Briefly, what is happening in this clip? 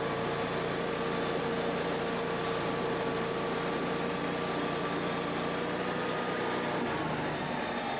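Wood-Mizer portable band sawmill running, its engine driving the band blade through a red oak log with a steady note.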